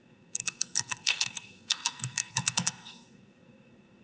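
Computer keyboard typing: a quick, uneven run of keystroke clicks that stops about three seconds in, matching text being typed into a search bar.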